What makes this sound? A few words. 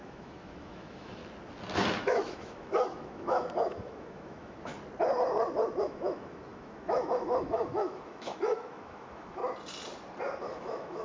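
dog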